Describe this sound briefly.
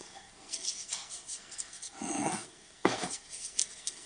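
Kitchen handling noises while a pot of okroshka is salted.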